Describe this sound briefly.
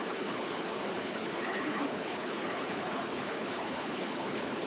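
Steady rushing of falling water from an indoor waterfall.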